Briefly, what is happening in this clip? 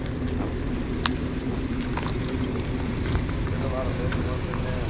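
Outdoor street ambience.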